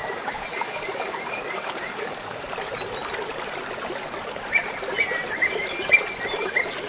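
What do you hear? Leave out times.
Water pouring out of a culvert pipe into a channel, a steady rushing wash.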